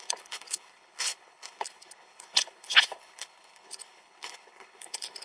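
Plastic petri dishes clicking and tapping as they are lifted, set down and restacked during agar pouring. The sound comes as scattered light clicks, with a sharper knock about two and a half seconds in and a quick cluster of taps near the end.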